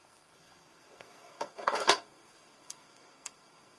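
Slip-joint pliers gripping and scraping at a plug's brass terminal and plastic housing: a short run of sharp clicks and scrapes about one and a half seconds in, then a couple of faint ticks.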